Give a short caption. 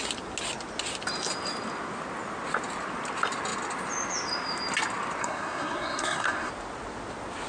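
Potatoes being peeled with a hand peeler over a wooden chopping board.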